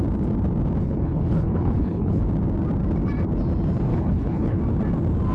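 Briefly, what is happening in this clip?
Loud, steady roar of a jet airliner's engines and rushing air, heard from inside the cabin as the plane climbs after takeoff, deep and even throughout.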